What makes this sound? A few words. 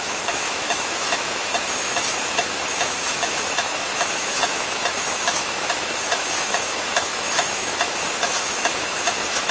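ticking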